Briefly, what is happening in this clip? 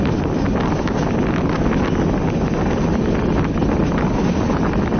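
Wind buffeting the microphone from a moving passenger train's window, over the steady rumble of the train running along the track. The noise is loud and unbroken, with no clear pattern of wheel clicks.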